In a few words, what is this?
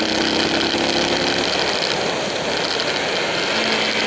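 motorcycle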